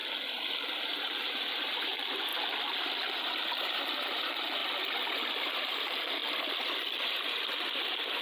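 Stream water pouring and splashing over rocks close to the microphone, a steady rush of water.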